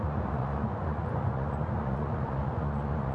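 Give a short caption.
An engine running steadily at idle, a constant low drone that does not change.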